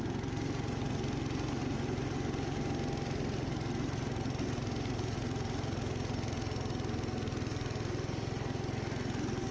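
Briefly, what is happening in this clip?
1972 Gravely Commercial 10A walk-behind tractor's Kohler K241 10 hp single-cylinder engine running steadily under load while clearing snow.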